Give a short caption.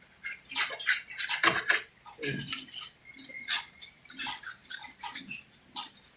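A stiff brush scrubbing the finned cylinder head of a small motorcycle engine with degreaser: a run of quick, irregular scratchy strokes against the metal.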